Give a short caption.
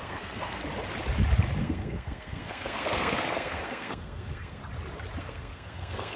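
Wind gusting on the microphone over the lapping of lake water at a shoreline, an even rushing noise that swells and fades.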